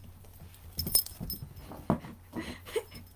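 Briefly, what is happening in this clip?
A puppy moving about and sniffing out a hidden treat in a find-the-treat game.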